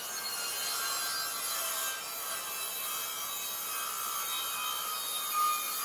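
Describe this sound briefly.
Evolution R185CMS-Li 18 V cordless sliding mitre saw with its multipurpose blade starting up with a rising whine and cutting through wood.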